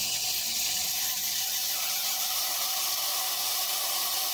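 Ford F-150 4.2L V6 engine running with a loud, steady, high-pitched screech from its serpentine belt drive: a dry pulley bearing, which the mechanic takes to be most likely the idler pulley.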